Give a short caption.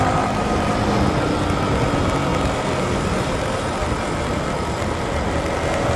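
Sport motorcycle engine pulling through the gears while riding, its pitch rising in several long sweeps with breaks at the shifts, over steady wind and road noise.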